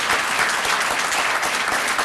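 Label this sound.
applause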